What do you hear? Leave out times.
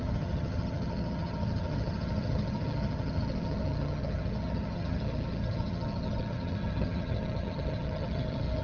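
Massey Ferguson 185 tractor's four-cylinder diesel engine running steadily as the tracked tractor works through a waterlogged paddy field.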